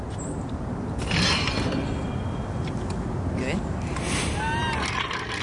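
Hydraulic floor jack being worked under a car and released so the car comes down, over a steady low rumble, with a brief hiss about a second in. A short voice is heard near the end.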